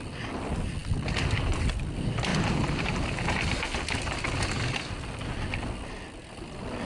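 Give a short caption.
Downhill mountain bike running fast over a dirt trail, its tyres on the ground and frame and chain rattling in a steady stream of sharp clicks, under a constant low rumble of wind on the camera's microphone.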